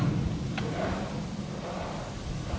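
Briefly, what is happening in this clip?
ElliptiGO stand-up elliptical bike rolling over brick paving.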